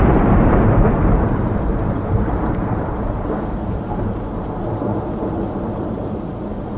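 The long echo of a large firework shell's burst, slowly dying away: its hiss fades first and a low rumble lasts longest.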